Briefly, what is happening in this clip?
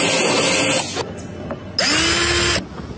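Cordless drill running in short bursts, about four, each one spinning up quickly, as it drives the fastener at the hub of a wooden model car's wheel.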